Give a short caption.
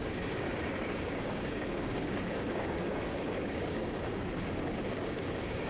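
Reading & Northern coal hopper cars rolling steadily past, their wheels rumbling and clattering on the rails.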